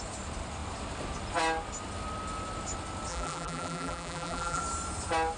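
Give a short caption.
Ashok Leyland BS-3 bus engine running steadily at road speed, heard from inside the driver's cab, with a thin high whine that slowly rises in pitch.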